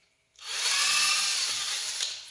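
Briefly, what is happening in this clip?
Cordless drill boring a small hole into a rifle's carbon-fibre composite stock.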